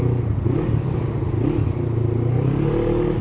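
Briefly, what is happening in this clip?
Honda CBF500 parallel-twin motorcycle engine running at low road speed, its pitch rising and falling with small throttle changes.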